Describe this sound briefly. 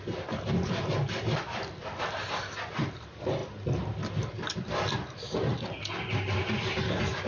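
Close-miked hand-eating sounds: fingers mixing and squeezing rice with sambal and tearing fried chicken, alternating with chewing and lip smacks, as an irregular run of wet clicks and rubs.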